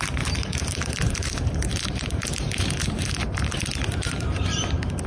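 Small plastic zip-lock seed bag crinkling in the hand, a dense run of sharp little crackles over a low steady rumble.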